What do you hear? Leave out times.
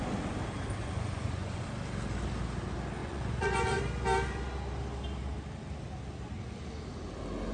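Road traffic.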